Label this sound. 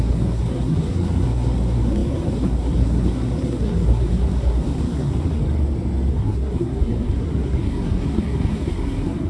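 diesel locomotive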